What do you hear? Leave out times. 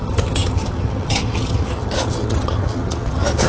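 Light clicks and scratchy rustles of stiff insulated wires being handled and twisted together onto a welding cable's end.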